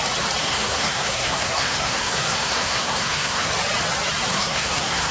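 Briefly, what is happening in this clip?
Steady hiss of rain falling on broad wet leaves, with a few faint drip ticks.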